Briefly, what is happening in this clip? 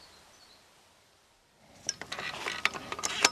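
Hydraulic trolley jack being pumped to lift the front of a car.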